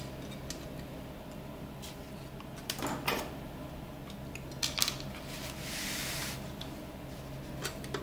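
Small screws and a screwdriver clicking, tapping and scraping against a metal chassis panel as the last screws are fitted, with a scrape lasting about a second near the middle. A steady low hum sits underneath.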